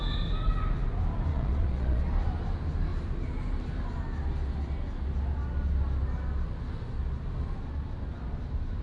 Sec., Beitou Rd., Beitou Dist., Taipei City - MRT train sounds
under the track, MRT train sounds
Please turn up the volume a little. Binaural recordings, Sony PCM D100+ Soundman OKM II